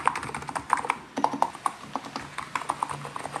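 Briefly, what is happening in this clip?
Fast, continuous typing on a Hacker KN01 electro-capacitive (Topre-style) keyboard with 45 g switches, giving the soft, bubbly keystroke sound these switches are known for. It breaks off in a few brief pauses.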